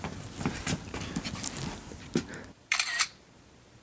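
A camera shutter click: one short, bright snap about three seconds in, after faint rustling and small knocks.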